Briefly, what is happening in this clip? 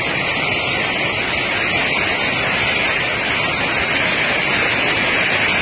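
Floodwater rushing over a waterfall and down a swollen river: a loud, steady noise of torrential water.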